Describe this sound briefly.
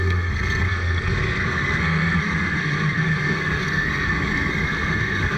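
Outlaw dirt kart engine at race pace, heard onboard: a loud, continuous run whose pitch rises and falls again and again as the throttle is worked around the oval.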